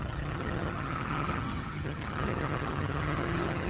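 A heavy engine running steadily at idle, a deep even hum with little change.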